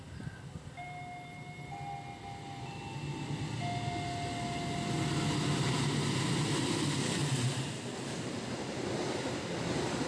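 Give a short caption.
A CC206 diesel-electric locomotive and its passenger carriages pass through the station at speed.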